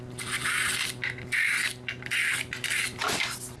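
Cordless drill running at a steady speed while its bit cuts a few holes in quick succession through the melamine-faced board, each cut a separate stretch of hiss over the motor's whine. The drill stops just before the end.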